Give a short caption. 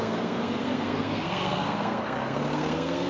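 Audi RS3 sedan's turbocharged five-cylinder engine, with the ABT RS3-R tune, accelerating hard. The pitch climbs and drops with each upshift, over and over, with sharp cracks at several of the shifts.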